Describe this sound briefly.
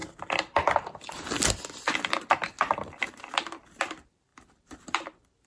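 Mixed nuts poured from a crinkling bag into a thin clear plastic bottle, clattering and rattling against the plastic, with the bag rustling.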